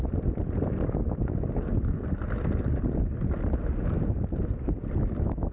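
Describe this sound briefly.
Wind buffeting an action camera's microphone on a moving mountain bike, with a dense rattle of tyres and bike over rough trail.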